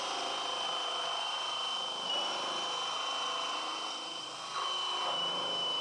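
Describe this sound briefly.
Cordless drill spinning a hole saw through the plastic base of a switchboard enclosure, cutting a cable-entry hole: a steady high whine over cutting noise.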